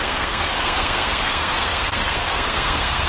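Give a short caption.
Steady rushing water noise, even and unbroken.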